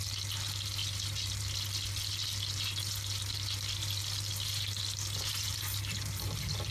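Butter sizzling in a hot pan as it melts and foams, with a dense, fine crackle. Near the end a wooden spoon stirs through it, adding a soft scraping.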